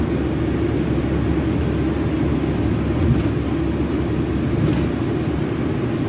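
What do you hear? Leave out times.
Scania K380 bus's rear-mounted DC12 06 inline-six diesel engine running steadily, a low even drone with no change in revs, with a few faint clicks.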